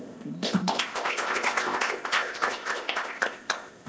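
Audience applauding: a crowd's hand clapping starts about half a second in, carries on densely and stops near the end.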